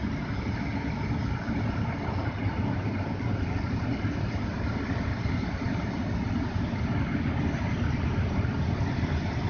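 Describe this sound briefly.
Two diesel freight locomotives' engines running as they approach slowly along street track, with a deep low rumble that grows steadily louder.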